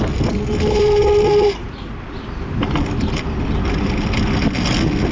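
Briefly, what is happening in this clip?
Wind buffeting the microphone and road rumble from an MS Energy X10 electric scooter riding along a street, with a faint low motor whine that drifts up and down in pitch.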